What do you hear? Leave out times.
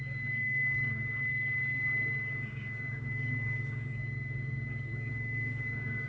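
A 1995 Mitsubishi 3000GT's non-turbo V6 idling steadily through headers and a straight-pipe exhaust.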